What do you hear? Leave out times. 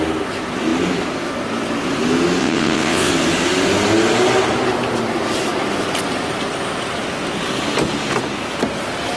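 Motor vehicle engines nearby, their pitch rising and falling as they rev, over a steady background noise.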